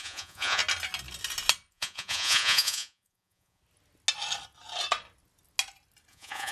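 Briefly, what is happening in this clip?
Glowing birch charcoal in a wood stove being stoked with a poker: the coals clink and tinkle like glass.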